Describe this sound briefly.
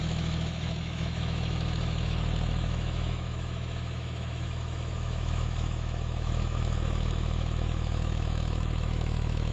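John Deere 5050D tractor's three-cylinder diesel engine running steadily under load, driving a PTO-powered rotavator that churns through the soil.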